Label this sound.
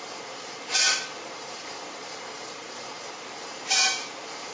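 spark chamber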